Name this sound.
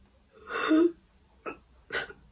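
person crying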